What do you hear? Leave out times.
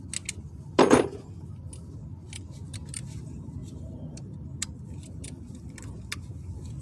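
Hand tools clinking and clanking against metal engine parts during repair work: irregular light ticks and clicks with a few louder clanks scattered among them.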